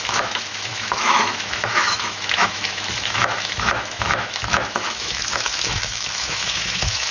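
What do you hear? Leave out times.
Raw diced potato and onion frying in a pan.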